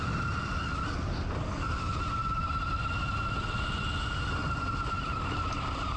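A 2800-watt CYC X1 Pro Gen 2 mid-drive e-bike motor whining steadily under throttle, cutting out briefly about a second in. Underneath is heavy wind rumble on the microphone and tyre noise on the dirt track.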